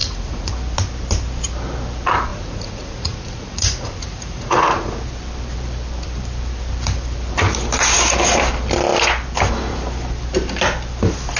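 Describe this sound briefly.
Plastic Lego bricks being handled and pressed together by hand: scattered sharp clicks and snaps, with a few short clusters of rattling.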